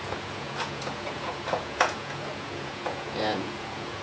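Plastic clicks and knocks as a foam soap bottle is pushed and twisted onto a pressure washer's spray gun: a handful of sharp clicks, the loudest about two seconds in.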